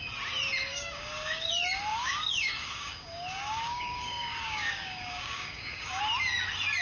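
Birds calling: many quick, falling chirps overlapping, with a long rising whistle about half a second in, a long arching whistle near the middle, and a run of short rising whistles near the end.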